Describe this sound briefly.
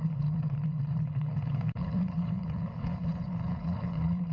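Mountain bike tyres humming on paved path, with a steady low drone whose pitch drops and rises with the bike's speed.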